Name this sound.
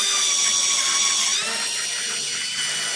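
power drill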